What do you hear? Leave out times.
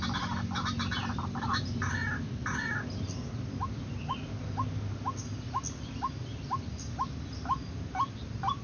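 White-breasted waterhen calling.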